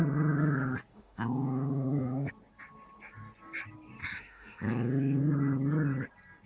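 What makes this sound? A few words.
dog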